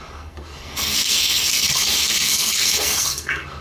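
Bathroom sink tap running as a single-edge safety razor is rinsed under it. The water starts about a second in and is shut off shortly before the end.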